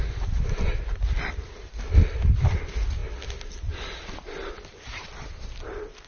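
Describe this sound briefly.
Footsteps on dry grass and heavy breathing of someone hurrying after a dog.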